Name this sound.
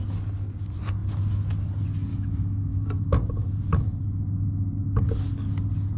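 cordless drill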